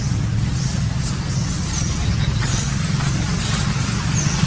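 A steady low mechanical hum, with faint short high chirps every second or so.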